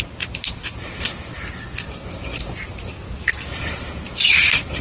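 Lamb grazing, cropping and chewing grass in faint crisp snips. A sharp click comes about half a second in, and a short breathy rustle near the end.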